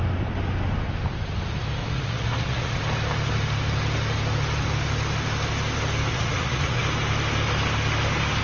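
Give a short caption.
Jeep Cherokee XJ driving on a back road.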